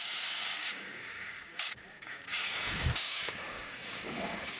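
Oxygen hissing from a regulator being fitted to a climbing oxygen cylinder, as the flow is checked. The hiss comes in two loud spells, at the start and around the middle, with a sharp click between them.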